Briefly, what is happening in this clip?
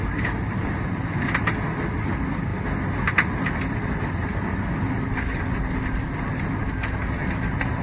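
Steady engine and airflow noise with a low rumble, heard inside the cabin of an Airbus A320-family airliner rolling along the runway after landing.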